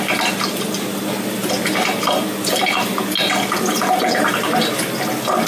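A thin stream from a kitchen faucet trickling into a stainless steel sink, with irregular small splashes and drips as a kitten paws at the water near the drain. The loudest splash comes about halfway through, with two more just before the end.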